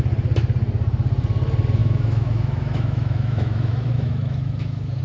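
Motorcycle engine running steadily, easing off a little near the end.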